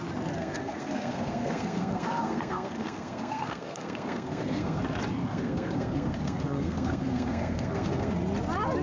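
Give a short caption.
Indistinct voices of people talking in the background.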